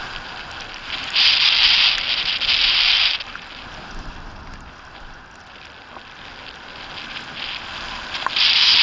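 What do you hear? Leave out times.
Skis sliding and scraping over packed snow on a downhill run: a loud hiss that swells in three long stretches.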